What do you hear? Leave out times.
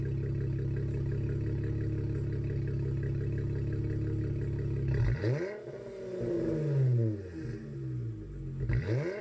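2019 Dodge Challenger GT's 3.6-litre V6 idling steadily through an exhaust with Cherry Bomb Xtreme mid mufflers, deleted resonators and straight pipes to quad tips.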